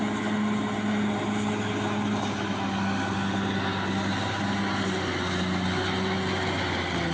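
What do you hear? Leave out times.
Caterpillar D6R XL bulldozer's diesel engine running hard and steady.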